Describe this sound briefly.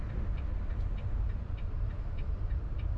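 Steady low rumble of a Volvo B9R coach running at highway speed, heard from the cab.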